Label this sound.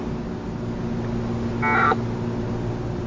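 packet radio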